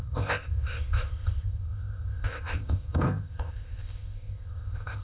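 Rear brake caliper being worked back over new pads and the rotor: scattered metal clunks and scrapes, with one louder knock about three seconds in, over a steady low hum.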